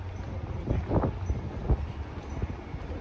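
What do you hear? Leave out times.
Outdoor city street ambience: passersby talking in brief snatches over a steady low background hum of the street.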